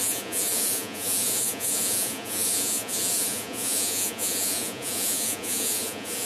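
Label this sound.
airbrush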